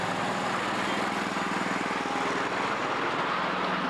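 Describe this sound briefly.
Ride-on miniature train running along its track: the locomotive's engine drones at one steady pitch under an even rushing noise from the moving train.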